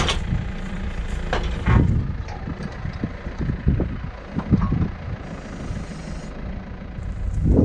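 Case IH tractor's diesel engine running steadily as it drives across the meadow, with occasional clanks and rattles from the lifted chain harrow.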